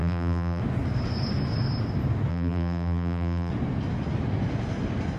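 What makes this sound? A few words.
freight train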